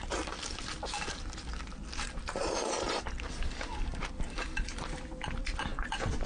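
Close-miked eating of a large mantis shrimp in sauce: wet sucking and biting with many small clicks and crackles from the shell, and one louder, longer wet sound about two and a half seconds in.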